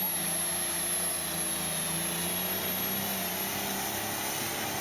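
Diesel pulling tractor running flat out under load as it drags the sled. It makes a loud, steady engine note, with a thin high whine above it; the pitch dips slightly at the start and then holds.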